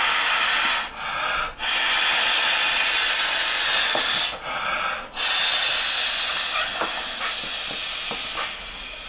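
A man blowing by mouth into the valve of an inflatable camping pillow: three long breaths of air, with short gaps between them, the last one slowly tailing off.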